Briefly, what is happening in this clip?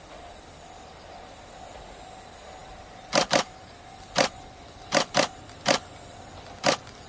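A Tadami Line KiHa diesel railcar approaching across the fields.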